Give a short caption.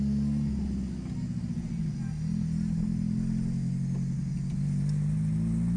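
Chevrolet Kadett four-cylinder engine with a straight-pipe exhaust, heard from inside the cabin, pulling away under throttle.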